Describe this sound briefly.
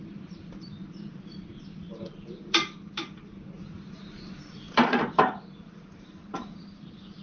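A handful of light metallic clinks and clicks from muzzleloader loading gear being handled at a shooting bench, spread out.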